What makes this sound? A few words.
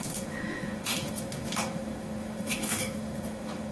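plastic wrapper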